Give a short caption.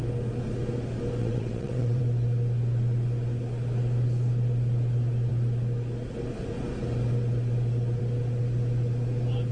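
Fokker 50's turboprop engines and six-bladed propellers heard from the cockpit on final approach.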